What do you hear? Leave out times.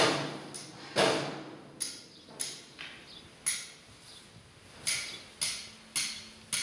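Hammering.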